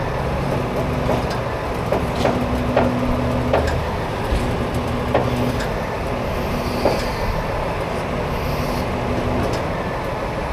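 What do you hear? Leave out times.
Heavy rotator tow truck's diesel engine running under hydraulic load as the boom lifts a box truck, its note stepping up and down as the controls are worked.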